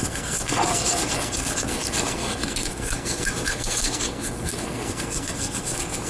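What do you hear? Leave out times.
A small brush scrubbing the exposed side of a motorcycle brake caliper piston: a quiet, continuous scratchy rubbing made of many short strokes. This is cleaning dirt off a piston that has been pushed out so it can slide back in cleanly.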